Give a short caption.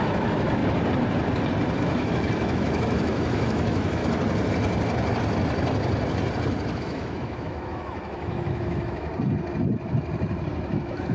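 British Rail Class 31 diesel-electric locomotive under power, its engine working along with wheels running on the rails.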